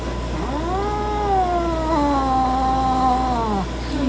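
Ragamuffin cat giving one long drawn-out yowl, starting about half a second in and lasting about three seconds, its pitch rising at first and then slowly sinking before it cuts off.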